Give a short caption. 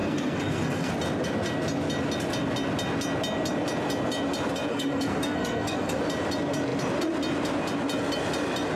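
Freight train's multilevel autorack cars rolling past close by: a loud steady rumble and rattle of steel wheels on rail, with a regular clicking and a thin steady high tone running through it.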